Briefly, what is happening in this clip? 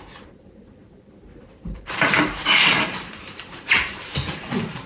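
Cardboard box and paper packaging being handled: rustling and scraping with a few light knocks.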